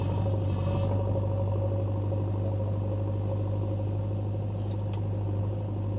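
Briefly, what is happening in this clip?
Diesel engine of a JCB 3DX backhoe loader running steadily as it digs soil and loads it into a tractor trolley.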